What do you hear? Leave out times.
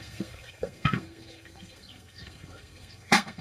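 Small knife slicing luffa gourd in the hand, the slices dropping into an aluminium bowl with sharp clinks and knocks of metal.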